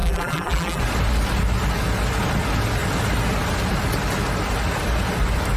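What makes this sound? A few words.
car in rain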